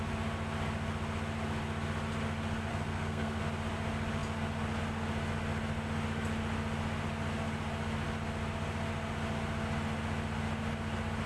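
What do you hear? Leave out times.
Perkins diesel generator set running steadily at constant speed, an even, unchanging engine hum.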